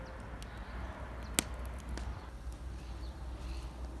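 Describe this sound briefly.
Wood campfire crackling under a frying pan, with a few sharp pops.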